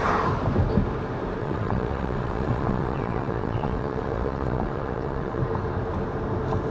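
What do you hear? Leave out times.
Steady road and engine drone of a car being driven, heard from inside the cabin, with a constant hum.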